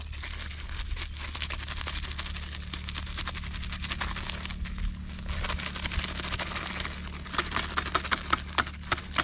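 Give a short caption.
Plastic packaging crinkling and rustling as dry groundbait ingredients are emptied into a bucket.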